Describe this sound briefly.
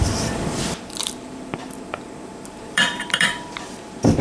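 A metal spoon clinks and scrapes against a stainless steel bowl while soft roasted butternut squash flesh drops into it with dull thuds.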